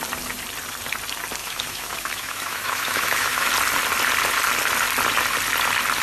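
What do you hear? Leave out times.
Masala-coated fish fillets shallow-frying in hot oil in a pan.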